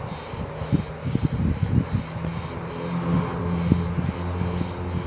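Insects chirping in an even pulsing rhythm, about two to three pulses a second, over low rumbles and bumps from the phone being handled.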